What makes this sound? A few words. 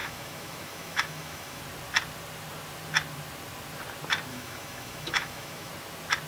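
clock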